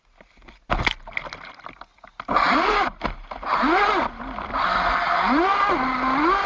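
A knock and splashing about half a second in as the RC boat goes into the water, then the Aquacraft 2030 brushless motor of a rebuilt Miss Geico 29 model race boat spins up in short throttle bursts. Its whine rises and falls in pitch over churning water.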